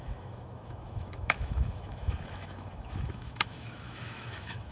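Dogs moving about on dry grass and gnawing on a piece of wood: faint rustling over a low rumble, with a couple of sharp clicks about one and a half and three and a half seconds in.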